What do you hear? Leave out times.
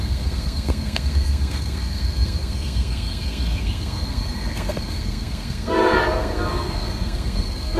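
Diesel locomotive horn sounding three blasts.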